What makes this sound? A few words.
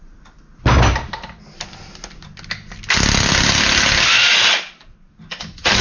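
impact wrench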